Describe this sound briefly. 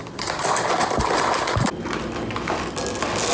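Foil snack packet crinkling as it is handled and torn open.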